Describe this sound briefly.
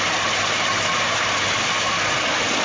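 Railway ballast regulator working along the track, clearing surplus ballast from the centre of the track: its diesel engine runs under load as the ballast stones are shifted. The result is a loud, steady mechanical din.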